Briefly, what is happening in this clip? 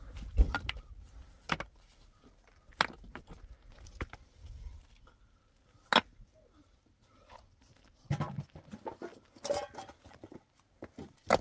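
Large rocks being lifted and set against a cinder-block wall by hand.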